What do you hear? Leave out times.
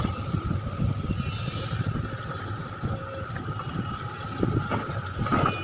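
Large Sumitomo hydraulic excavator working, its diesel engine and hydraulics running with a steady rumble and a constant whine.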